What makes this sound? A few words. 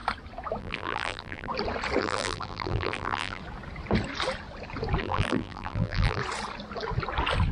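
kayak paddle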